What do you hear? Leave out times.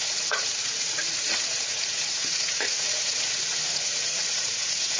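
Chopped carrots and green beans sizzling in hot oil in a wok: a steady frying hiss with a few faint clicks here and there.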